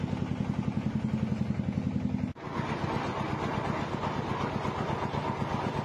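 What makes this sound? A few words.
diesel engine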